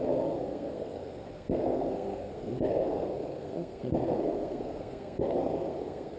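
Pieces of dry ice dropped one at a time into a part-filled plastic 2-liter bottle. Five sharp clunks come about a second apart, each followed by a rush of fizzing that fades over a second or so.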